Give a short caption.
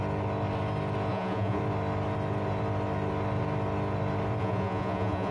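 Bush Rapid 15 front-loading washing machine running its 800 rpm final spin programme: a steady motor whine made up of several even tones over the drum's rushing noise.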